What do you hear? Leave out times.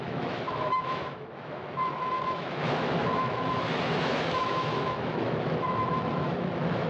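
Asdic sonar pinging.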